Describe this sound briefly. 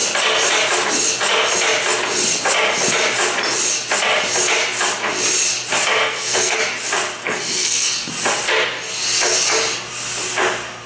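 A 10 HP single-cylinder Lister-type diesel flywheel engine (Ashwamegh Lister clone) with its generator head, shut down and coasting to a stop.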